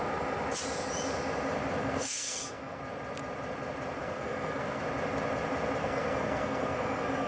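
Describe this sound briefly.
A diesel freight locomotive's multi-chime horn sounds in several long blasts.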